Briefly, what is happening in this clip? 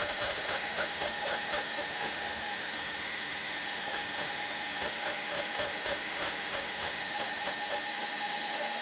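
Arçelik 700-watt hand blender with a whisk attachment running at a steady speed, whipping cream in a plastic beaker until it foams and thickens. A fast, irregular clicking runs over the motor hum throughout.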